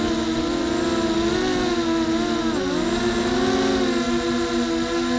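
Quadcopter's four brushless motors and propellers whining steadily, heard from on board. The pitch wavers and sweeps up and down as the throttle changes, dipping sharply about two and a half seconds in during a hard banking turn.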